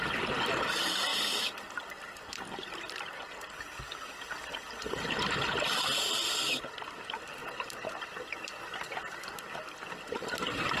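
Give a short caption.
Scuba diver's regulator breathing, heard underwater.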